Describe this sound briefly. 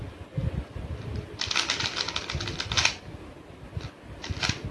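Plastic 3x3 speed cube being turned by hand: irregular clicking as its layers snap round.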